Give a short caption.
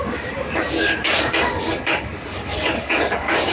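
Chalk writing on a chalkboard: a series of short, sharp, irregular taps and scrapes as the letters are stroked on, faint throughout.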